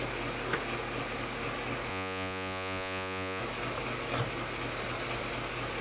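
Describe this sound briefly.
Screws and a screwdriver clicking and tapping as the top cover of a Sony TC-200 reel-to-reel tape deck is screwed down: scattered sharp clicks over a steady hum.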